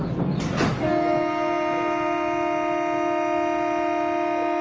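Roller coaster station dispatch signal: a short hiss about half a second in, then a loud horn-like tone held at one steady pitch for nearly five seconds as the coaster train is sent out of the station.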